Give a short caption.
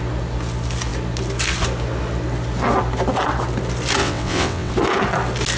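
Plastic cling film crinkling and rustling in scattered short handfuls as it is pulled off the roll and wrapped around a ball of pie dough, over a steady low hum.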